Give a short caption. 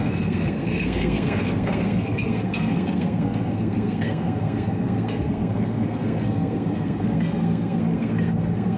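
Cable-car ropeway terminal machinery running.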